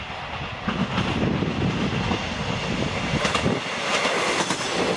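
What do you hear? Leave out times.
KiHa 40-series diesel railcars, a train of several cars, running past on the line.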